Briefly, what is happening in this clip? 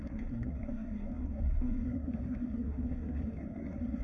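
Wind buffeting and rumbling on a bicycle-mounted action camera's microphone while riding, mixed with tyre and road noise and a steady low hum.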